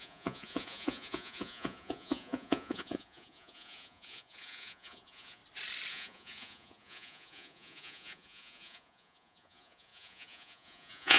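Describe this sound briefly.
A steel steering-head dust cover seal being scrubbed by hand with a rag and a Scotch-Brite scouring pad.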